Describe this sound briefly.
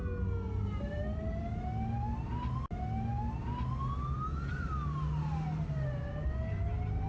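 Fire-brigade vehicle sirens, heard from inside a moving vehicle's cabin.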